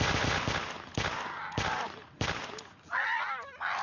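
Gunshot sounds: a rapid burst of sharp bangs at the start, then three single bangs about half a second apart. Near the end come two wavering cries from a child.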